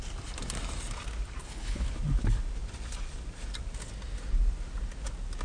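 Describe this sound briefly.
Eating and food-handling noises in a car: scattered rustles and clicks of a take-out food box and utensils, with chewing, over a steady low hum.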